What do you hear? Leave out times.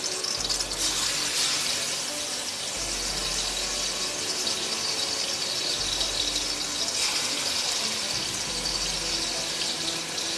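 Marinated chicken wings sizzling in hot oil in an aluminium pan, a steady loud hiss of frying.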